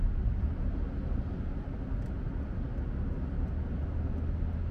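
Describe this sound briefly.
Road noise heard inside a car on a wet highway: a steady low rumble of tyres and engine with the hiss of tyres on wet pavement, and a few faint ticks.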